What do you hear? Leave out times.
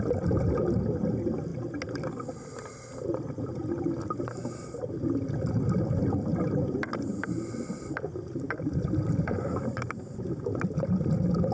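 A scuba diver breathing through a regulator underwater.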